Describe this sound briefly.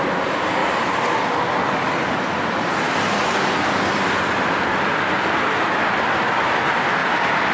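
Road traffic noise.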